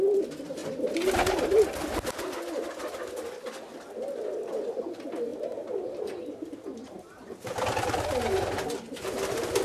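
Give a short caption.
Domestic roller pigeons cooing steadily and without a break. Sharp short noises come now and then.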